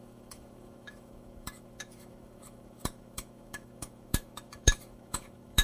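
Metal spoon clinking against a small ceramic bowl while grated pecorino romano cheese is spooned out of it: scattered light clinks, sparse at first and coming more often and louder in the second half.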